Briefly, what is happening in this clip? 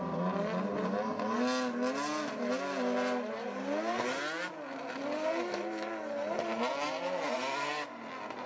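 Drift cars' engines revving hard and rising and falling in pitch again and again as the throttle is worked through the drift, with tyre screech in places.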